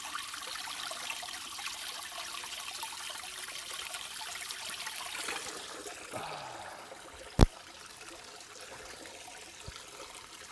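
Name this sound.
trickling water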